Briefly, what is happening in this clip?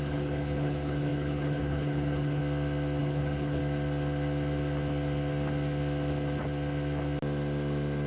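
Small fishing boat's motor running steadily at cruising speed.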